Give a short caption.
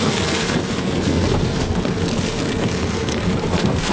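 Hurricane wind and rain: a heavy, rumbling wind buffets the microphone over a steady rain hiss.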